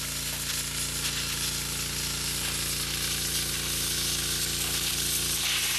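Pressure washer running with its trigger held, a high-pressure jet from the red 0° nozzle hissing against a wooden board and pitting its surface, over the steady hum of the machine's engine. The hiss swells briefly near the end.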